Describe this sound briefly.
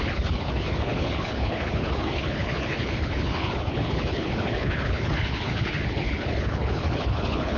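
Steam-hauled train behind Reading 4-8-4 No. 2102 running steadily: a loud, even rumble of wheels on the rails with no break.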